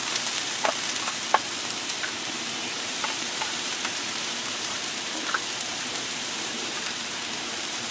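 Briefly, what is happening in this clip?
Chopped beef sizzling steadily on a hot Blackstone flat-top griddle.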